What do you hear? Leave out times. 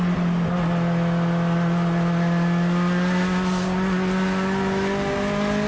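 Mitsubishi Lancer Evolution X's turbocharged 4B11 four-cylinder race engine, heard onboard under hard driving. The revs climb and fall with throttle and gear changes.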